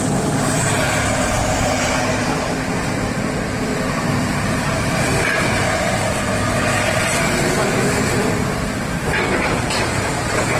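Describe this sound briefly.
Kobelco 200 hydraulic excavator running, its diesel engine giving a steady note as the boom and arm move.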